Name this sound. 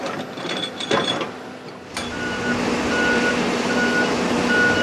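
hydraulic hammer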